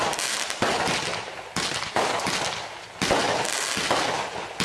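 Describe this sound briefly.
Aerial fireworks going off: a rapid, irregular barrage of bangs and crackling, coming in salvos with brief lulls between them.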